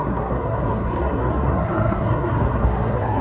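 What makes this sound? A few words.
siren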